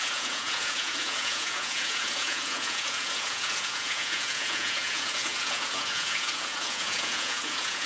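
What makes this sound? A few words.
bathtub filling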